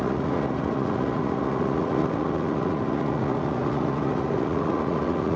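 Helicopter cabin noise in flight: the engine and rotor making a loud, steady drone with a constant low hum.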